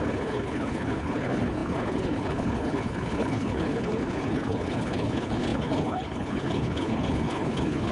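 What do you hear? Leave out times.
British Rail heritage diesel locomotive engine running steadily.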